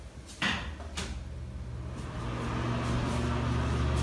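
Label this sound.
knock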